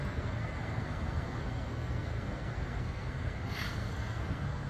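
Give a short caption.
Steady low rumble of vehicle engines and road traffic.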